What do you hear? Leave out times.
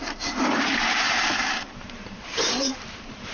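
Uncooked rice poured from a small metal cup into an aluminium pot.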